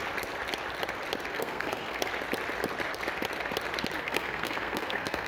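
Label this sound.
audience applause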